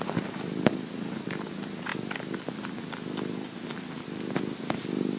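Domestic cat purring faintly as it kneads a blanket, with a few faint clicks, one a little louder about half a second in.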